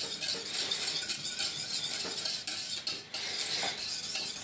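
Whisk beating batter in a stainless steel mixing bowl: continuous fast scraping and clinking of metal on metal as milk and melted butter are stirred in.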